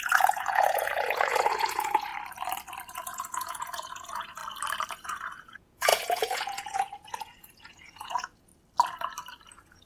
pouring water into glass
Poured water into a cup for your needs. Recorded with a ZOOM H2N.
liquid, pour, pouring, water